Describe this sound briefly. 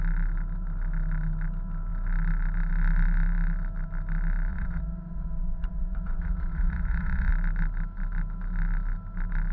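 A tug's engines running with a steady, rough drone.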